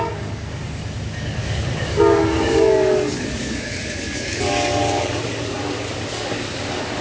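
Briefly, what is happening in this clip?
Locomotive air horn sounding a chord in several blasts.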